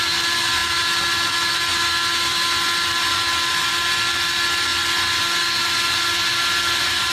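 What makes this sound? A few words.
blender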